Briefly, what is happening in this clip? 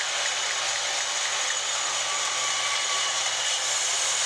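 Sawmill band saw blade cutting lengthwise through a large log.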